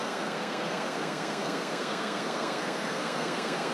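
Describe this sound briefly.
River water rushing steadily over rock ledges and small rapids.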